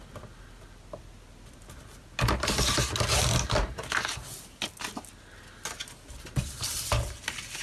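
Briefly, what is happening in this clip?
A sliding paper trimmer cutting a sheet of paper.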